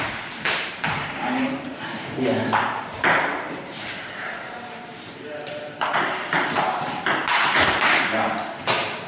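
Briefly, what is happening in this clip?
Voices calling out during a match, with repeated sharp knocks scattered between them.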